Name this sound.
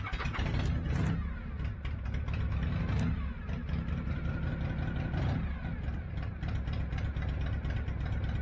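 motorcycle engine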